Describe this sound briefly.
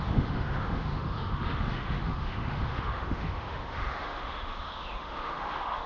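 Wind blowing across the microphone: a steady, gusty low rumble with a faint hiss above it.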